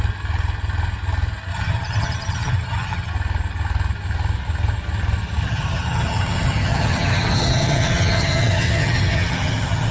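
Diesel tractor engine running steadily at work, pulling a nine-tine cultivator between sugarcane rows, heard from a distance as a low throb that grows a little louder in the last few seconds.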